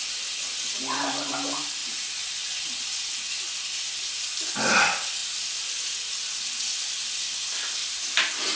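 Steady background hiss. Over it come a brief moan about half a second in, a breathy rush of air around five seconds, and a few sharp clicks and knocks near the end.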